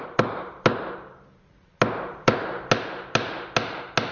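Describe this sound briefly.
Steel-headed Japanese hammer (genno) striking the handle of a Japanese chisel, chopping small mortises into a cherry board. A few separate blows.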